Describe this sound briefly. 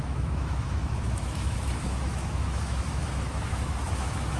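Steady traffic noise from a busy road: a constant low rumble with a hiss of tyres.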